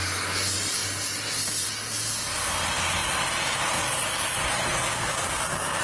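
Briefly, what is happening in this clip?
Gas torch flame hissing steadily as it heats the steel bore of a truck trunnion bracket red-hot.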